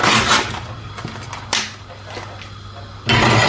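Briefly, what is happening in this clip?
Plastic meat tray and its peel-off film lid being handled and opened: a run of sharp plastic clicks and short crackles at irregular intervals.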